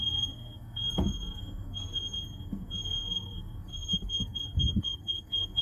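Car warning chime beeping about once a second, changing a little after halfway to quick short beeps about four a second. A couple of dull knocks from the speaker being handled against the door.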